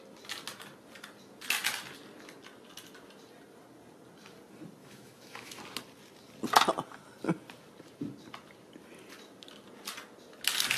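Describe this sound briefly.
Ragdoll kittens at play: scattered short scratchy rustles and light knocks from claws and paws on a rope-wrapped scratching post and rug.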